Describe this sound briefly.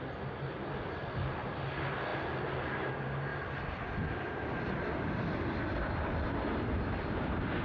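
Twin-engine widebody airliner's jet engines at takeoff thrust on the takeoff roll.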